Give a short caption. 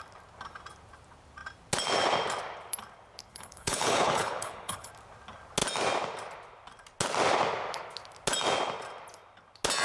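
Seven unhurried shots from a Lone Wolf Dusk 19 9mm pistol, each with a long echoing tail, and steel plate targets ringing with a high ping after the hits.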